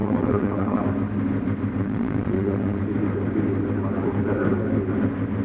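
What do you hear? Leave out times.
Formula Ford race car engine idling steadily, heard from the cockpit, with no revving.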